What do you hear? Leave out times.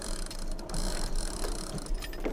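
Sailboat mainsheet being hauled and run through its ratchet blocks during a jibe, the blocks clicking and ratcheting in irregular runs.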